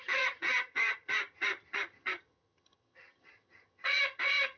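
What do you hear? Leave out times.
Mallard-style duck call blown by a hunter: two loud runs of about ten quacks, each run fading in loudness.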